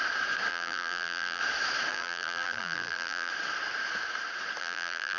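Whitewater rapids rushing steadily around the kayak: an even, unbroken rush of moving water.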